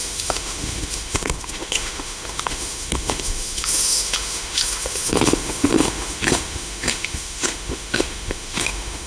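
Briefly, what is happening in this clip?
Mouth sounds of eating a hard-candy lollipop.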